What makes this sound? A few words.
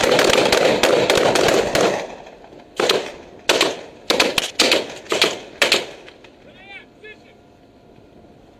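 gunfire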